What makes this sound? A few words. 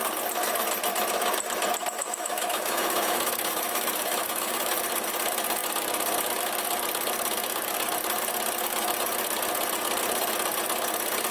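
lathe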